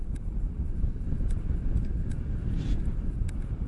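Wind rushing over a selfie-stick camera's microphone in paraglider flight: a steady, loud low rumble with a few faint ticks.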